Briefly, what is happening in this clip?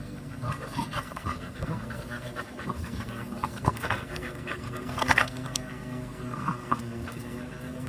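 Dogs (beagles and a boxer) panting and snuffling during play, with many short sharp noises.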